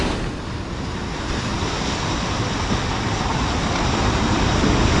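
Sea surf washing against the rocks of a breakwater, with wind on the microphone; the wash drops away at the start and slowly builds again.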